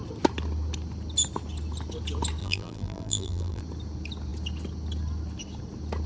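Tennis being played on a hard court: a sharp racket-on-ball strike for the serve about half a second in, then more hits of the rally, with short high squeaks of shoes on the court in between. A low rumble comes and goes underneath.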